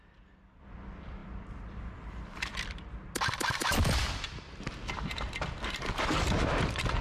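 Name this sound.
gunfire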